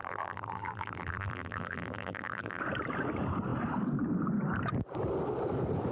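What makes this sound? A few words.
water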